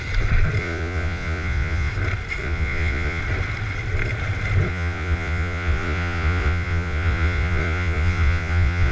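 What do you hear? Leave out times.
Wind buffeting a GoPro's microphone during a downhill ski run, a steady low rumble with the hiss of skis sliding on packed snow.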